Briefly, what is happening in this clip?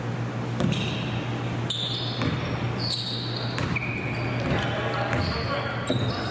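A basketball game in a gym: a ball bouncing repeatedly on a hardwood court, with short high sneaker squeaks and indistinct shouts from players and onlookers echoing in the hall, over a steady low hum.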